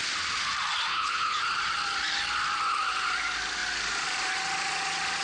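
Racing kart's single-cylinder four-stroke Honda GX270 engine running hard at high revs, heard onboard under a loud rush of wind noise on the microphone; the revs dip briefly about half a second in, then pick up again.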